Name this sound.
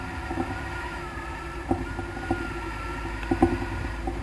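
wind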